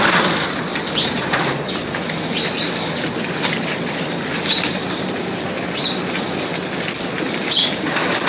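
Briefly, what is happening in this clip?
Leaves rustling as a leafy branch is shaken and pulled at by feeding goats, with scattered light clicks and a few faint, short, high chirps.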